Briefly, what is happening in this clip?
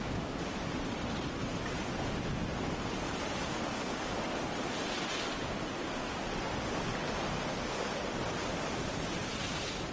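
Breaking surf and choppy sea with strong wind buffeting the microphone, a steady rushing noise.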